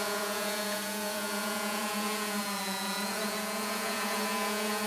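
Multicopter drone's electric motors and propellers humming steadily in flight, holding altitude. The pitch sags slightly and recovers about two to three seconds in.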